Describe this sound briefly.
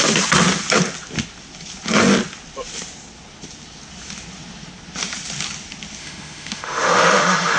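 A man grunting and breathing hard with effort while hauling an electric scooter over a fallen log, in several separate bursts, with a few knocks and rustles of leaf litter.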